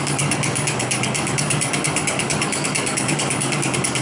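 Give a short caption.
Miniature flame-heated Stirling engine running, its flywheel and crank linkages giving a rapid, even clicking.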